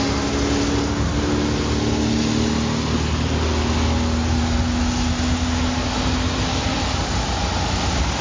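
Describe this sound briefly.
An engine droning past.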